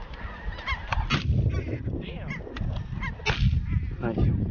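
Two shotgun shots about two seconds apart, over a steady chorus of snow goose honking.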